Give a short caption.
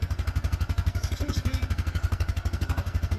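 ATV engine idling steadily with an even low throb while the quad is worked forward onto a pickup bed.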